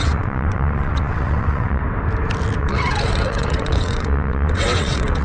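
Outdoor background noise: a steady, fluttering low rumble, with a few short spells of hiss.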